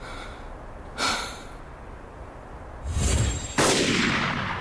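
A lower thump just after three seconds, then a loud gunshot about four seconds in that dies away slowly with a long echo.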